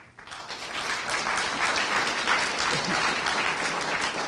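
Audience applauding, swelling up over the first second and then holding steady.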